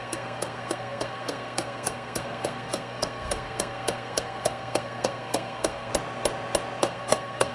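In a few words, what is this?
milling machine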